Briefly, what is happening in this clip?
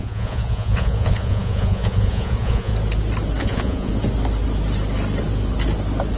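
Outboard motor of a coaching launch running steadily at cruising speed, a low even hum, with water rushing past the hull.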